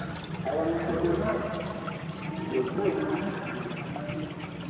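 Steady rush and splash of a small, fast-flowing ditch stream.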